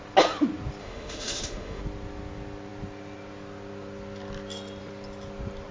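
A short cough-like vocal burst about half a second in, followed by a brief hiss. After that come faint knocks of a spoon and glass bowl as spinach soup is spooned out, all over a steady low hum.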